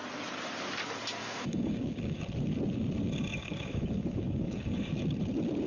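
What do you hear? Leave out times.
Boat noise at sea: a brief hissy wash.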